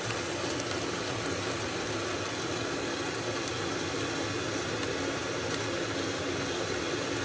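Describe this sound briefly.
Vitamix blender motor running steadily at a constant pitch, blending dragon fruit, banana, nuts and dates with milk and water into a smoothie.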